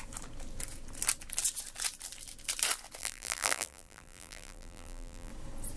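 Foil booster-pack wrapper crinkling and tearing open, with a dense run of sharp crackles through the middle.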